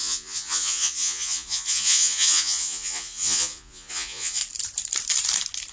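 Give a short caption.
A chocolate bar's metallised plastic wrapper crinkling as it is worked open by hand.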